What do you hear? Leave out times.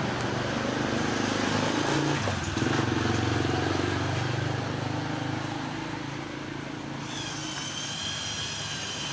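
Street traffic.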